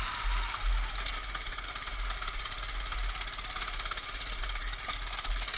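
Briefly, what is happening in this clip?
Baja mini bike's small single-cylinder engine running as the bike rides over rough grass. A heavy, uneven low rumble and occasional sharp jolts on the handlebar-mounted camera run under it.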